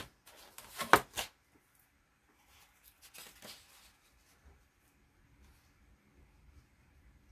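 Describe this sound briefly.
Sheets of paper being handled, slid and shuffled over a cutting mat, with a clear acrylic ruler moved and set down among them.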